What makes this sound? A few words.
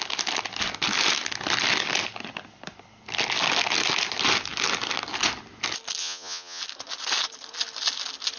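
plastic bag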